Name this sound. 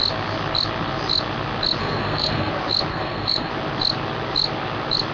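cricket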